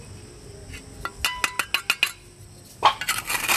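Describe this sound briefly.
Mason's trowel scraping mortar and clinking against bricks in repeated strokes.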